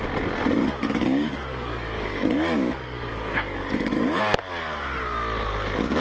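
2017 Yamaha YZ250 single-cylinder two-stroke engine revving in repeated short blips as the bike is worked slowly through a tight section. A sharp knock comes just before four and a half seconds in as the bike goes down.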